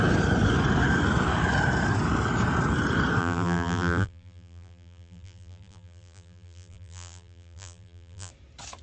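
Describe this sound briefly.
A propane weed torch burning weeds out of the joints of interlocking pavers: a loud, steady rushing flame noise.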